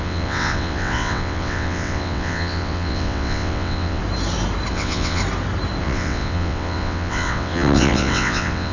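House crow giving its ordinary everyday caw, a recording played back over an online meeting's audio. Several separate calls, the loudest about seven and a half seconds in.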